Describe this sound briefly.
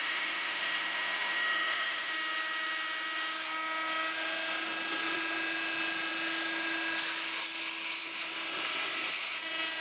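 A rotary tool serving as the spindle of a small CNC router whines steadily as it mills, over the rushing hiss of a vacuum hose held at the cut.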